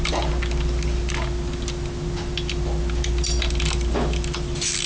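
Hand ratchet clicking in short irregular runs while running bolts in on an S&S cam plate, over a steady hum.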